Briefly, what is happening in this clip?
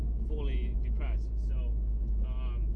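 A man talking over the steady low drone of a Honda Civic Si cruising at light throttle, heard from inside the cabin.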